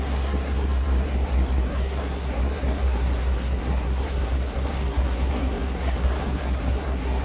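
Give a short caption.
Steady low rumble with an even rushing noise aboard a tour boat under way.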